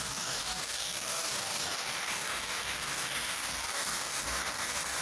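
Chunks of marinated pork sizzling steadily as they sear in hot oil and sugar in a pan, with one light tap about four and a half seconds in.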